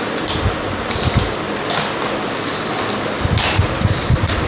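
Light clicks and taps of hard plastic as a toy makeup case is handled, its pieces and inner tray moved, with two sharper clicks near the end.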